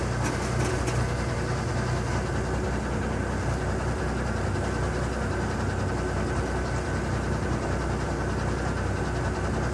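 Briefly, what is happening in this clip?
Semi truck's diesel engine idling.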